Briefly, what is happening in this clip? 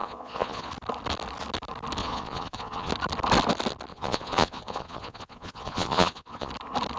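Uneven scraping and crackling noise of travel down a rocky dirt trail, with sharp knocks now and then and a few quieter stretches.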